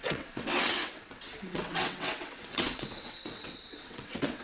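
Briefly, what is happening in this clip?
Cardboard trading-card hobby boxes being lifted out of a shipping case and set down in stacks on a table: scraping and sliding cardboard with knocks as each box lands.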